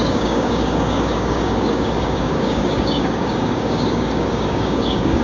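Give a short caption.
Steady outdoor background rumble, with faint, scattered short high chirps of small birds.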